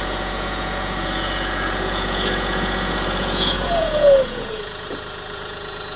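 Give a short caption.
Kioti CK4020 compact tractor's diesel engine running steadily as the tractor drives up with a railroad tie on its pallet forks.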